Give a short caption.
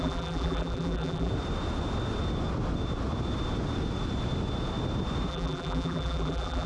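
Steady road noise of a car driving at speed: a low, even rumble of tyres and wind, with a thin, constant high whine running through it.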